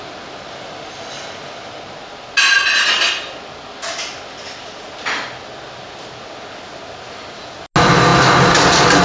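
Koi splashing at the surface of a pond: one larger splash about two seconds in and a couple of smaller ones after it. Then, from a sudden cut, a commercial stainless-steel steam cabinet running loudly and steadily, with a few metal clinks.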